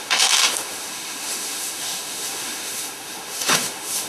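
A small metal carabiner clicking and rattling as it is unclipped from a towel, a brief burst of clicks about half a second in. After it comes faint cloth rustling and a single light knock near the end.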